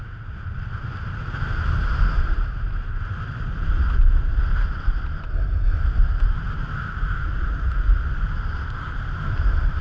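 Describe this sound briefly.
Wind buffeting an action camera's microphone during a fast snowboard run, with the board sliding and scraping over packed snow.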